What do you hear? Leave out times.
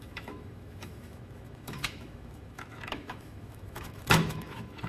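Metal-on-metal clicks and knocks as a pry tool works the driveshaft's rear U-joint out of the rusty differential yoke.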